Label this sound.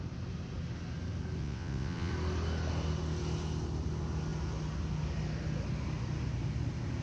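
engine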